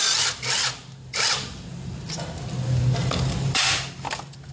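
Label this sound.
power tool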